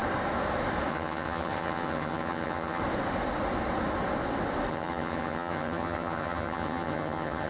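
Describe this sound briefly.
Rough winter storm surf breaking along the beach in a steady, unbroken roar, with gusty wind rumbling on the microphone.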